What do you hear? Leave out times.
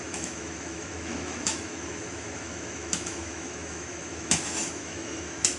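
Steel ladle clinking against the side of a large aluminium cooking pot while stirring thick kadhi.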